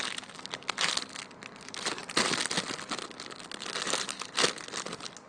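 Clear plastic bag crinkling as hands handle a small toy inside it, in irregular bursts that thin out near the end.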